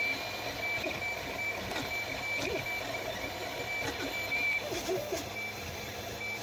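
Creality CR-10 3D printer running, its stepper motors giving a high whine that cuts in and out as the print head moves. Scattered light knocks and clicks come from the hot end running into a torn, lifted part of the print.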